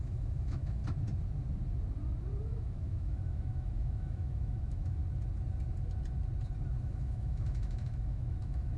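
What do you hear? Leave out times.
Airbus A380 flight-deck noise during the landing rollout: a steady low rumble of the airliner rolling down the runway.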